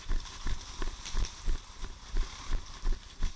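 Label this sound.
footsteps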